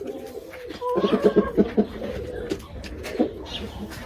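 Chickens making a low, rapidly pulsed clucking call for about a second, starting about a second in, with fainter calls and soft pecking clicks around it.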